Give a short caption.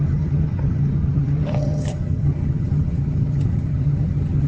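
Steady low rumble of an airliner's cabin in flight during descent.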